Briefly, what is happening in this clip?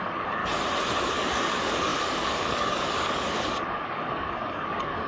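Muddy floodwater rushing across a road, a steady loud rush of water.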